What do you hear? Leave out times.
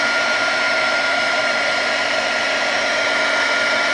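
Handheld heat gun running steadily, a rush of blown air with a steady whine from its fan, warming a copper-clad board.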